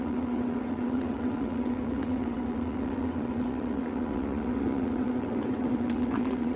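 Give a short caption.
Wooden spatula stirring thick sarson ka saag in a metal pan, with scattered light clicks and taps, over a steady low electrical hum.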